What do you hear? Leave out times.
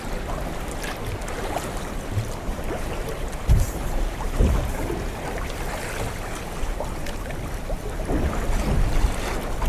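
Sea and wind noise aboard a small fishing boat drifting at sea, water washing against the hull, with a few dull knocks.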